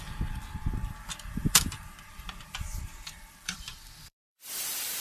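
Handling noises as cloth is tucked down over the top of a barrel tandoor: scattered knocks and clicks over a low rumble. About three and a half seconds in it cuts off, and a steady hiss follows.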